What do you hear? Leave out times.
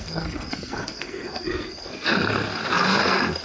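Lionesses and a hippopotamus growling and snarling at each other in a standoff.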